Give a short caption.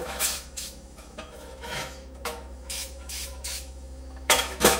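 Antique metal kitchen scale being handled and turned over on a wooden workbench: scraping, rubbing and light metallic clicks.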